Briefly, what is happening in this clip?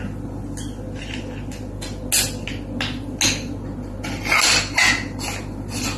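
Handling noises from a white handheld microphone being picked over and turned in the hands: irregular small clicks, taps and rustles.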